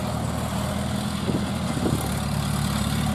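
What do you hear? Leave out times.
Engine of a homemade crawler-track rotary tiller running steadily under load while it tills dry soil.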